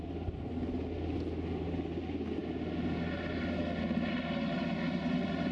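Rescue helicopter hovering, its rotor and turbine engines running with a steady drone that grows louder, a whine coming in about halfway through.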